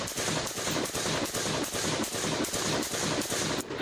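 Saiga .223 semi-automatic rifle firing a rapid string of single shots, about four a second, starting abruptly and stopping about three and a half seconds in.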